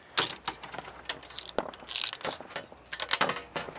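Screwdriver prying an LED matrix array out of an aluminium chassis front panel, where it is held by clips: an irregular run of sharp metallic clicks and scrapes, busiest a little past three seconds in.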